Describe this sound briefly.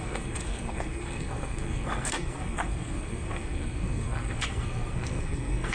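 Close-up mouth sounds of a man eating instant noodles by hand.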